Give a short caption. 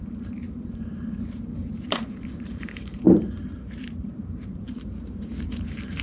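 Metal pump valve parts and a hand pick knocking and clicking on a workbench as they are handled and fitted with O-rings.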